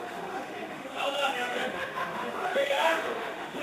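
Crowd chatter: several people talking over one another in a room, with some laughter.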